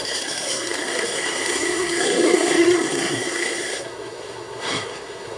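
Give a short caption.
Wood lathe spinning a wood blank while a beading tool scrapes and cuts beads into it, touching up beads that had flat spots. The cut is heard in two passes.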